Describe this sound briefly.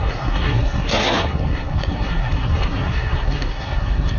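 Steady low wind rumble on the microphone of a cyclist riding a road bike at speed.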